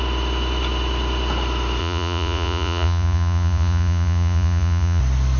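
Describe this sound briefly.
Diesel engine of a utility boom truck running while its crane lowers a pad-mounted transformer.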